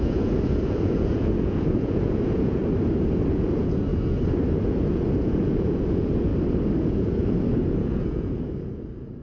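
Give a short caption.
2009 KTM 125 EXC Six Days two-stroke single-cylinder engine with an aftermarket KTM Racing exhaust, running under way on a dirt track.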